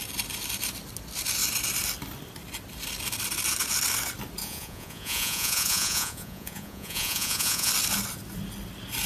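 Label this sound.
soap scraping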